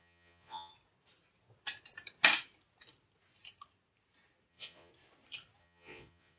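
A metal spoon clinks and scrapes against a steel plate while scooping soft idli. The sharpest clink comes about two and a half seconds in, among quieter mouth and eating sounds.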